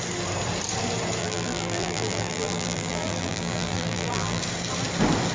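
Glassworking bench torch burning with a steady hiss while borosilicate glass is heated in the flame, with a low steady hum underneath.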